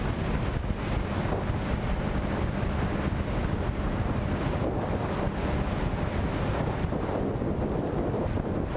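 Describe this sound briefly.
Steady wind noise buffeting the microphone on a Honda CBR motorcycle cruising at highway speed, with the engine's steady drone faint underneath.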